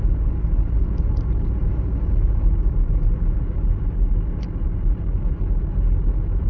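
A car driving along a paved road, heard from inside the cabin: a steady low rumble of engine and tyre noise.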